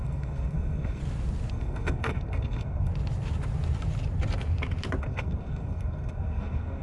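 Wind rumbling on the microphone, with two short clusters of light scratchy clicks about one and a half and four and a half seconds in as a cat rubs against and paws at a weathered wooden plank wall.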